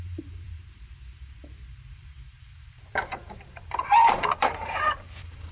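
A low steady hum with a few faint thuds, then, about three seconds in, a burst of loud clicks and knocks lasting about two seconds.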